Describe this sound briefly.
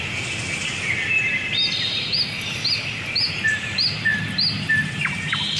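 Wild birds calling at a hillside campsite: a run of five quick whistled notes, two rapid trills and a scatter of short high chirps.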